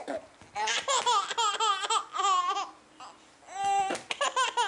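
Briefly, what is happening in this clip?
Baby laughing in repeated bursts of high-pitched, pulsing giggles, with babbling and short pauses in between.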